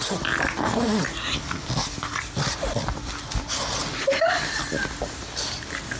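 Boston Terrier puppy licking and scrabbling at a person's face, with scattered short noises and two brief whines, one about half a second in and one about four seconds in.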